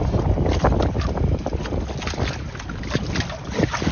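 Wind buffeting the microphone aboard a 29er sailing skiff, a steady rumble, with scattered knocks and taps from the boat and its rigging.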